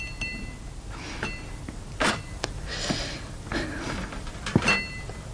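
Room-service trolley being wheeled in: tableware on it clinks faintly three times with a brief ringing, among a few soft knocks and rattles.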